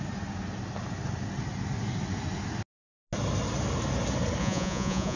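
Steady, loud rumbling noise with no clear calls or voices in it, broken by a sudden silent gap of about half a second near the middle.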